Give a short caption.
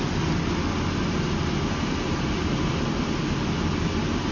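Zanussi TC 7102 tumble dryer running with a steady low hum of its motor and turning drum, running smoothly with no knocks or squeals.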